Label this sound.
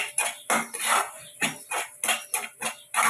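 spoon stirring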